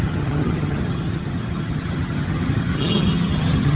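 Steady low rumble and hum, with a short pitched sound about three seconds in.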